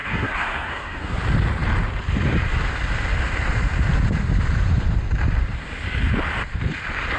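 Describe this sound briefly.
Skis hissing and scraping over groomed snow on a downhill run, the hiss swelling and fading through the turns, with wind buffeting the action camera's microphone.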